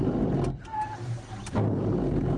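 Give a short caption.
Car windscreen wipers running.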